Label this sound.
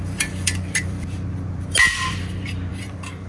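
bow saw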